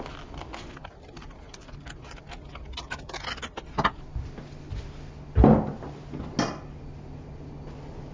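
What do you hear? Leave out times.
Paper wrapping, fabric and artificial greenery rustling and crinkling as decorations are handled, with occasional light knocks of things being set down.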